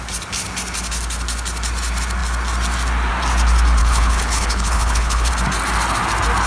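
Soft scratching and dabbing of a fan brush on watercolour paper, with a low rumble that swells about four seconds in.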